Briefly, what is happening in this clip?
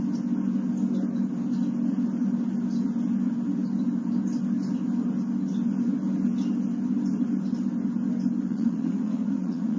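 Steady low hum of an electric fan running, even and unchanging, with no breathing rhythm in it.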